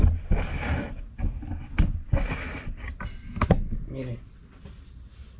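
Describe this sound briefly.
Camera handling noise while a phone is lowered into a narrow concrete shaft: three sharp knocks with rustling and scuffing between them.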